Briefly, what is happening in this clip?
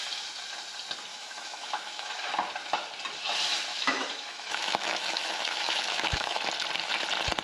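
Chunks of American shad coated in salt and turmeric frying in hot lard in a small pan: a steady sizzle full of small crackles.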